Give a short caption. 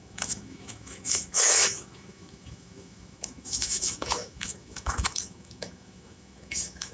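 Scattered short rustles and scrapes of handling against bedding.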